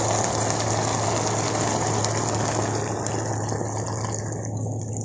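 Chicken in a curd sauce sizzling and bubbling in a hot pan over a high flame. Water is poured in, and the sizzle fades away over the last couple of seconds as the added water cools the pan.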